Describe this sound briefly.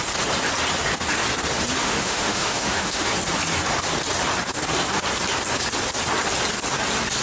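Steady recorded rainfall, an even hiss with many small ticks of drops, used as the masking track of a subliminal audio.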